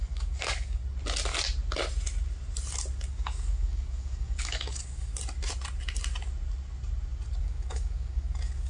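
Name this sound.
paper stickers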